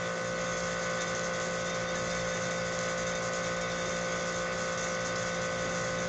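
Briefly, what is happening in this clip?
Steady electrical hum, several fixed tones over a faint even hiss, holding level with no change.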